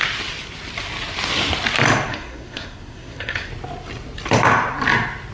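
Paper padded mailer and paper wrapping rustling and crinkling as an item is pulled out and unwrapped by hand, with two sharper, louder handling noises, one about one and a half seconds in and one a little over a second before the end.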